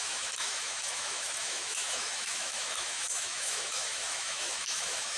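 Steady hiss of rain falling, with a handful of short, sharp ticks scattered through it, the loudest near the end.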